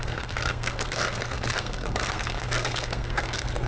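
Plastic bag crinkling faintly in the hands, many small irregular crackles, as its twisted top is wrapped with a rubber band.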